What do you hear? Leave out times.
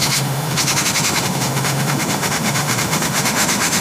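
Sandpaper rasping on a wood carving in long bouts of quick strokes.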